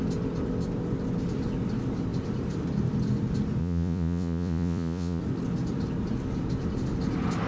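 Steady engine and road rumble of a moving car heard from inside the cabin, with a low steady hum. The noise swells briefly near the end.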